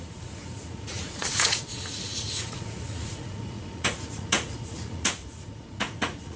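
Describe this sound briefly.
Writing on a lecture board: a string of sharp, irregular taps, about twenty in all.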